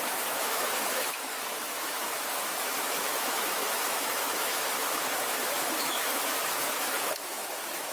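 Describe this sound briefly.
Stream water running steadily over rocks, a constant rushing wash whose level steps up or down a little a few times.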